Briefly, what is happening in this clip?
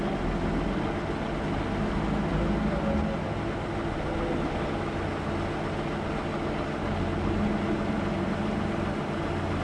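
Claas Torion 1914 wheel loader's diesel engine working, its revs rising and falling several times as it digs into the chopped maize and lifts its bucket.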